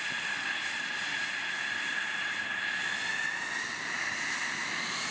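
F-16 fighter jet's engine running as the jet taxis: a steady high-pitched whine over a constant rush of jet noise, the whine edging slightly up in pitch partway through.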